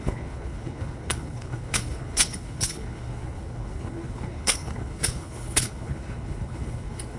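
Clay poker chips clicking as they are handled and stacked: about ten sharp, separate clicks at irregular intervals over a low steady hum.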